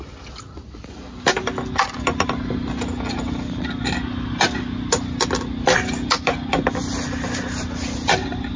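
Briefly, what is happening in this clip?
Plastic game chips snapped from spring launchers and clattering onto a wooden table and into plastic cups: many irregular sharp clicks over a steady low hum.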